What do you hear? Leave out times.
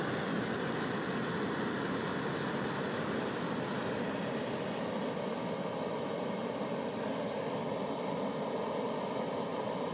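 Backpacking gas canister stove burning at full flame: a steady, even rushing hiss from the burner.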